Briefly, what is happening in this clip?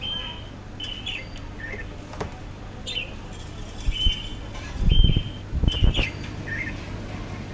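Budgerigars chirping in short, quickly repeated calls over a steady low hum.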